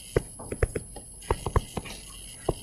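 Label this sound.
tapping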